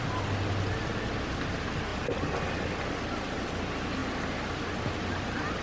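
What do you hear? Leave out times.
Steady rain falling on puddled pavement and grass.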